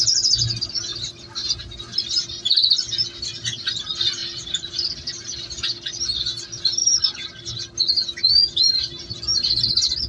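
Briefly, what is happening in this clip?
Canaries chirping: a steady stream of high, rapid cheeps with no pause, over a faint steady hum.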